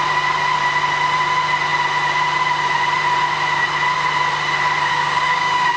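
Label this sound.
motorcycle engine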